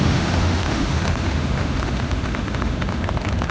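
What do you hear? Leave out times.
Heavy rain falling on wet street pavement: a dense, steady hiss full of individual drop ticks.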